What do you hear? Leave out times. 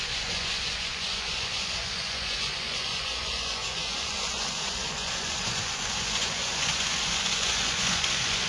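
HO and N scale model trains running on the layout's track: a steady rushing hiss of metal wheels and small electric motors that swells as the trains come close.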